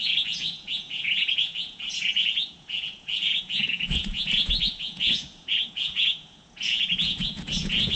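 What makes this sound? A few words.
songbird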